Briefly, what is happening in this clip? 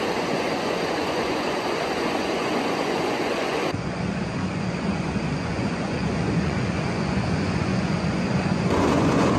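Flowing river water.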